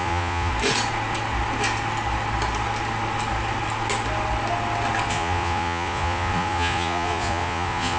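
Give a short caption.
Scattered clicks and knocks of small hand tools against a plastic router casing and the work table, over a steady hum.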